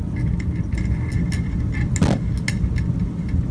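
Handling sounds while a BoreSnake is worked through a .22 rifle: faint scattered ticks and clicks, with one brief rubbing swish of the braided cord about one and a half seconds in.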